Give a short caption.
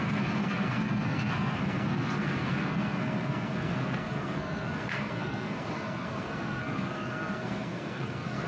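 Miniature ride-on train running along its small track: a steady low rumble with scattered clicks.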